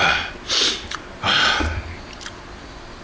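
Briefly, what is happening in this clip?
A man's breath.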